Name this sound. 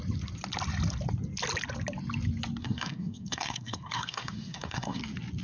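water splashing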